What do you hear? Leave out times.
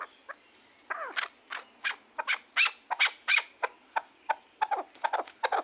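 Chukar partridge calling.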